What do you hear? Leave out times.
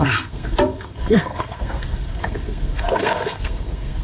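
Hands digging and squelching in a muddy, water-filled hole in wet ground while feeling for fish, with several short murmured vocal sounds from the digger.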